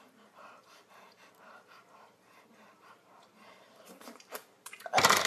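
A girl panting with soft, quick mouth breaths as a hot pickle burns her mouth, then a loud rushing burst of breath about four and a half seconds in.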